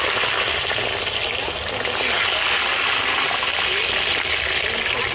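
Sliced potatoes deep-frying in hot oil in a disca (plow-disc wok): a loud, steady sizzle that swells about two seconds in and again near the end as more slices go into the oil.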